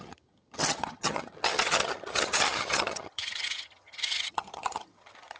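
Gachapon capsule-toy machine's crank being turned, clicking and clattering, then clicks and rustling of toy capsules and a foil-wrapped surprise egg being handled.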